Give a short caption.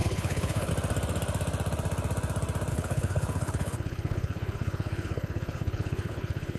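Small motor of an outrigger boat running steadily at cruising speed, a continuous low drone.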